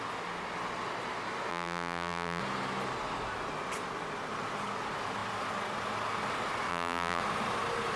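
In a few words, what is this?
traffic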